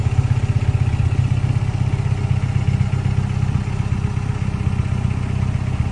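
Toyota 22RE 2.4-litre four-cylinder engine of a 1988 Toyota pickup idling steadily, with a rapid, even exhaust pulse.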